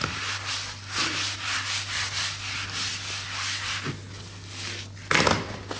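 Paper being rubbed over a smartphone's casing, wiping off cola after a soak, in quick repeated scrubbing strokes. There is a louder rub or knock about five and a half seconds in.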